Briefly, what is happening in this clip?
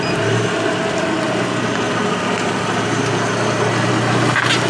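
Car engine running steadily as the tyre creeps over heart-shaped wax tealight candles on asphalt.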